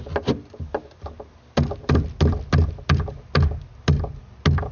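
Repeated dull knocks of hands striking the Goose Gear side cubby's front cover panel to seat it down into its channel: about a dozen thumps at uneven spacing, the loudest from about two seconds in.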